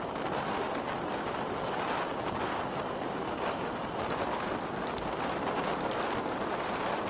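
Wind rushing over a bike-mounted action camera's microphone while riding at speed, a loud steady roar of wind noise.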